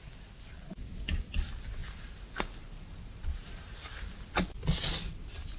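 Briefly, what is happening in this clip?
Gloved hands rolling strips of whole wheat dough on a work surface: faint rustling of thin plastic gloves and soft dough handling, with a few light clicks and taps.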